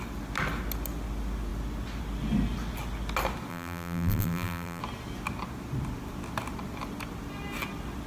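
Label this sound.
computer keyboard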